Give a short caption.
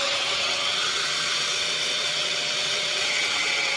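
Angle grinder with a thin 1 mm Diablo cutoff wheel cutting through B7 alloy-steel threaded rod.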